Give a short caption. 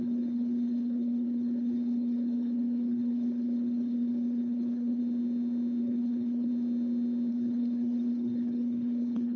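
Steady electrical hum: one unchanging low tone.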